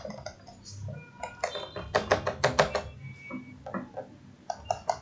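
Runs of light, quick clicks from the mouse or stylus input as a dashed line is drawn stroke by stroke in a computer drawing app, with a fast run of about eight clicks two to three seconds in and another near the end.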